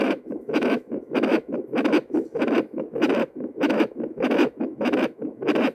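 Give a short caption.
Handheld pocket Doppler monitor picking up a heartbeat through its speaker.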